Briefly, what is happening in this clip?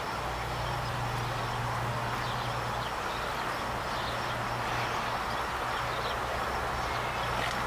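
Steady outdoor ambience: a low rumble and hum under an even wash of noise, with faint short bird chirps now and then.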